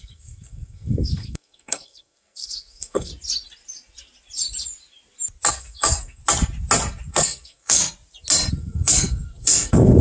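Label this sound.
hammering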